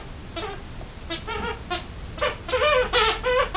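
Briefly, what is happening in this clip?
Squeaky dog toy squeaking over and over as a puppy chews it: short high squeaks in quick irregular runs, their pitch sliding up and down.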